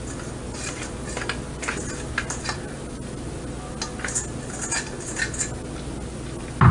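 Mixed vegetables tipped from a stainless steel colander into a pie crust make faint scattered clicks, followed near the end by two loud knocks as the metal colander is set down on the counter.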